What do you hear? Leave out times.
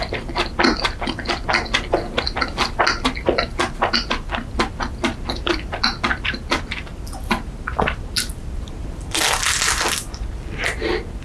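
Close-miked chewing of a chocolate-glazed flaky pastry with chocolate filling: a steady run of wet mouth clicks and smacks.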